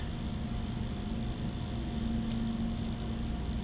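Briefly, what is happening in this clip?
Steady low hum of room and equipment noise with a few faint, brief ticks.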